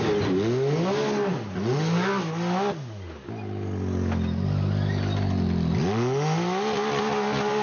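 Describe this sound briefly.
UTV engines revving hard on a steep dirt hill climb. The pitch surges up and falls back again and again with each stab of the throttle.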